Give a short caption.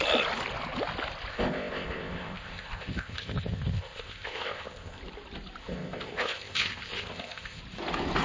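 Water lapping and splashing around a canoe, with wind buffeting the microphone in gusts.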